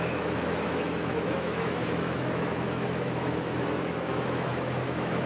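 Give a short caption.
Steady background din: an even rush of noise over a low hum, unchanging, with no distinct sounds standing out.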